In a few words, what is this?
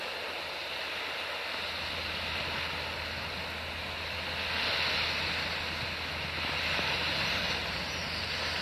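surf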